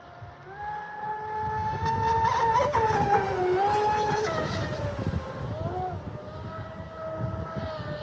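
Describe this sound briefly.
Brushless electric motor of an RC speedboat (TP4090 730kv on a ZTW 300A speed controller) whining at speed.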